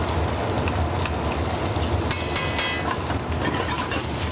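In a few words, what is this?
frying pan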